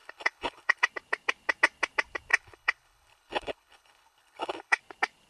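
Duck call blown by a hunter to bring in ducks circling overhead: a quick string of about sixteen sharp quacks over three seconds, then a pause, then a few more quacks near the end, the last ones loudest.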